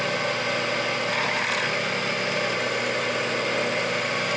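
Variable-speed mini lathe running steadily at about 750 rpm, its motor and gear train humming, while a drill bit in the tailstock chuck bores into the spinning workpiece. A brief scraping hiss with a thin high squeal comes about one and a half seconds in.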